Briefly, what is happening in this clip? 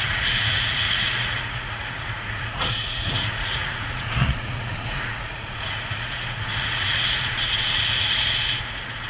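Airflow buffeting the camera microphone of a paraglider in flight: a steady low rumble under a higher airy hiss that swells and fades several times.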